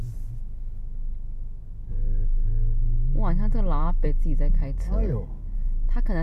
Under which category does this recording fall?
Soundscapes > Urban